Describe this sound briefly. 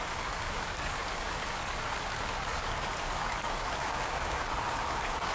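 Steady rain falling on garden surfaces, an even hiss of drops.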